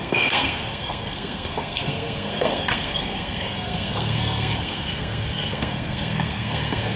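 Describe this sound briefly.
A tennis rally on an outdoor hard court.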